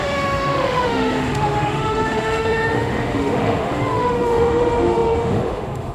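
A siren sounding: it winds up quickly, then slowly falls in pitch and dies away about five and a half seconds in.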